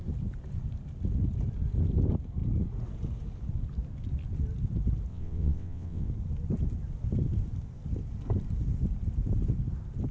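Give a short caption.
Wind buffeting the microphone in uneven gusts, a fairly loud low rumble with no clear tone.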